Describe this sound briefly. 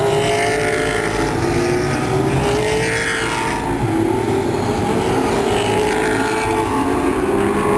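Late model stock cars racing on an oval, their V8 engines climbing in pitch again and again as the cars accelerate off the turns.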